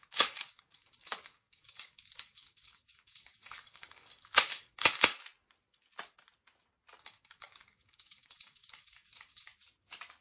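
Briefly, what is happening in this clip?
Sharp plastic clacks and clicks from a Tokyo Marui toy Glock 26 pistol being spun and caught in the hands.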